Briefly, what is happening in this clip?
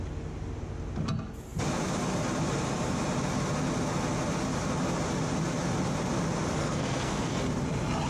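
Tire changer's pneumatic bead breaker pushing the bead off a tire's rim.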